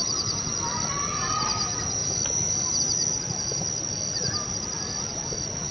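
Natural outdoor ambience: a steady high insect drone with repeated short chirping trills of insects above it, and a few scattered bird calls.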